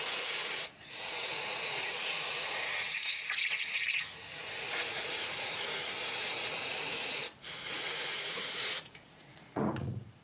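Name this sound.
aerosol spray can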